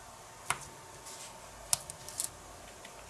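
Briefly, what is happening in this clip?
Light clicks and taps of small plastic toy kitchen utensils handled up close: a toy knife and cutting board working soft gummy candy.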